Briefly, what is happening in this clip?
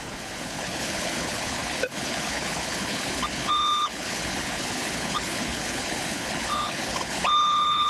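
Minelab Vanquish metal detector beeping as it passes over a metal target.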